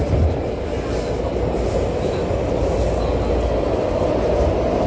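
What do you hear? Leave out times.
Metro train running, heard from inside the passenger car.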